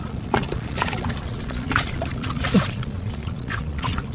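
Hands sloshing through shallow muddy water, with a handful of short, sharp splashes at irregular intervals.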